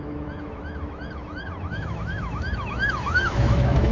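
Emergency-vehicle siren in a fast rising-and-falling yelp, about three cycles a second, growing louder and then breaking off near the end, over a low rumble of traffic.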